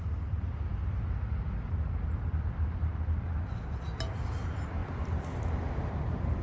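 Steady low outdoor rumble with a few faint high tones near the start, and one sharp clink about four seconds in.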